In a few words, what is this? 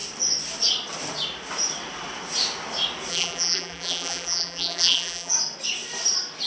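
bird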